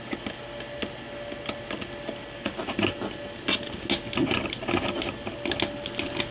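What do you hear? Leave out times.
Small screwdriver driving screws through a Raspberry Pi 4 board into its plastic case: irregular small clicks and scrapes of metal on plastic as the screws are turned and seated.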